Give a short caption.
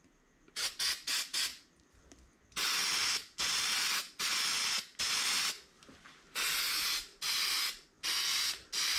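Aerosol spray-paint can hissing in many separate bursts with brief pauses between. It starts with a few quick spurts.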